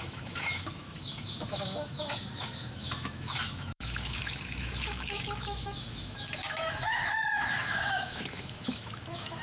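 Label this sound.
rooster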